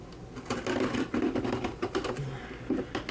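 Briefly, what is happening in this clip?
A blade cutting open a cardboard box through string-reinforced paper packing tape.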